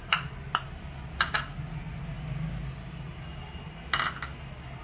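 A few short clinks and knocks of kitchen containers being handled, among them a glass jar, with a low steady hum underneath. There are two light clinks in the first second, a double clink at about a second and a half, and a quick cluster just after four seconds.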